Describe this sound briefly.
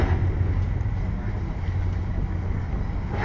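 Diesel excavator engine running steadily under load while its arm tears into a concrete building, with several bursts of crashing and clattering as broken concrete and debris fall.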